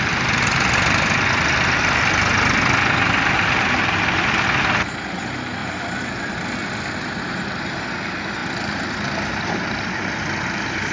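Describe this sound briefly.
Massey Ferguson tractor diesel engines running steadily as the tractors work muddy ground.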